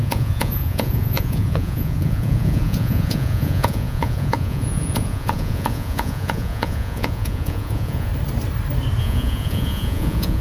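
Cleaver chopping on a chopping block: sharp irregular strikes, one to three a second with a couple of short pauses, over a steady low rumble.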